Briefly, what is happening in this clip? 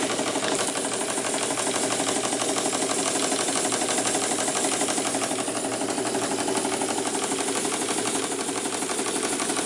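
Märklin 4159 live steam model engine running fast, a rapid, even chatter of steam exhaust beats and moving parts.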